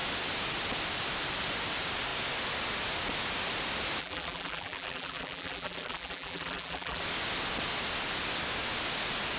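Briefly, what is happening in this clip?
Loud, steady static hiss like white noise, unchanging throughout, with no speech or other sound in it. It is the sign of a recording or encoding fault rather than anything heard at the scene.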